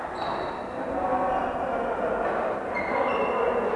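Echoing badminton-hall ambience with several games in play: distant voices and a few short high squeaks of court shoes on the floor, one about half a second in and more near the end.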